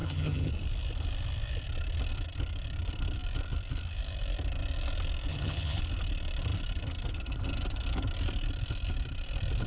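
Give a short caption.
Mountain bike riding downhill over a rocky trail: a steady low rumble of wind buffeting the on-bike camera's microphone, mixed with the knobby tyres rolling over stones and brief knocks and rattles from the bike.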